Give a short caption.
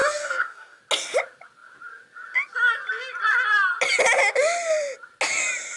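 A person laughing hard and uncontrollably: loud, breathless bursts of laughter broken by cough-like gasps.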